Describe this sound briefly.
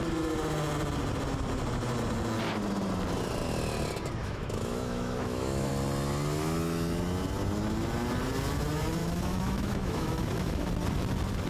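Rotax 125 cc DD2 two-stroke kart engine driving hard, its pitch climbing as it accelerates and dropping as it eases off, over and over.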